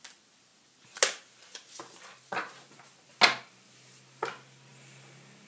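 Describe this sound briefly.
Tarot cards being handled over a wooden table: the deck is shuffled and cut, and cards are snapped out and laid down, giving irregular sharp taps and slaps.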